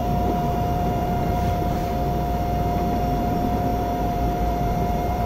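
BV20L mini lathe running with its spindle turning slowly, giving a steady high-pitched whine over a low hum.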